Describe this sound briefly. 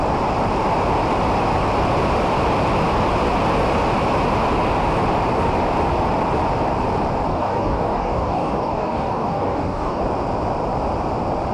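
The S800 FPV aircraft's electric motor and propeller running steadily in flight, heard from its onboard camera under a continuous rush of wind.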